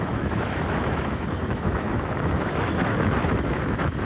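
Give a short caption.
Wind rushing over the microphone of a moving vehicle, with vehicle and road noise underneath.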